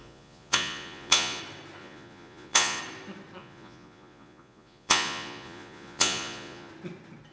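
Hammer blows on a chromium-molybdenum (chromoly) steel sheet clamped in a bench vise, bending the tough sheet: five hard strikes at uneven intervals, each with a short metallic ring.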